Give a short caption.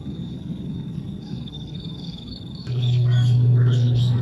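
Outdoor countryside ambience with birds calling and chirping.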